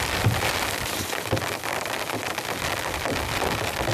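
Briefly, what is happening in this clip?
Heavy rain falling steadily, a dense patter of drops hitting the surrounding surfaces, with a few dull low thumps scattered through it.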